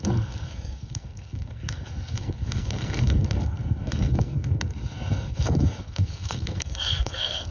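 Wood campfire crackling, with frequent sharp pops. Near the end, a knife scrapes on wood in short regular strokes, about three a second, as a notch is carved into a wooden saw frame.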